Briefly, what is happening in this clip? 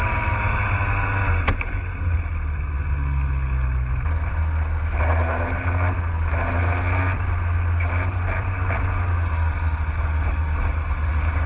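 Onboard TAG two-stroke kart engine racing.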